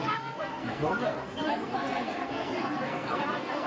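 Many women's voices chattering over one another in a crowd, with no one voice standing out.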